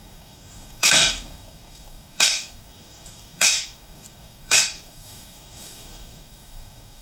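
A small spring-loaded catch on the homemade crossbow's rod being pulled back and let go, snapping shut four times about a second apart. Each snap is a sharp metallic click with a brief ring.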